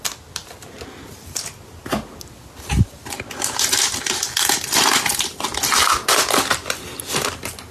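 Foil wrapper of a Prizm basketball trading-card pack crinkling and tearing as it is ripped open by hand, loudest about two thirds of the way in. A few light clicks come before it.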